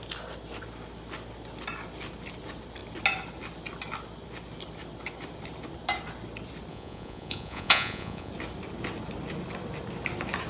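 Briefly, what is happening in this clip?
Close-up eating sounds: slurping and chewing rice vermicelli noodles and lettuce leaves.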